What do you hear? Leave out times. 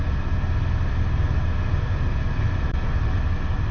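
Pleasure boat's outboard motor running steadily under way, heard from aboard.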